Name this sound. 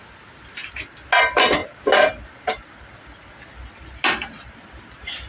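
frying pan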